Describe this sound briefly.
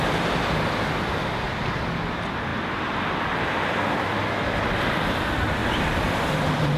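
Steady road traffic: cars, vans and diesel lorries passing.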